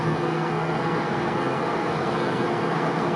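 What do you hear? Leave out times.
A 0-6-0 diesel-electric shunting locomotive's engine running steadily as the locomotive slowly approaches, growing a little louder.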